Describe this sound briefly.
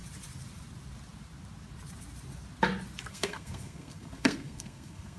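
A few light knocks from plastic pails and containers being handled on a workbench.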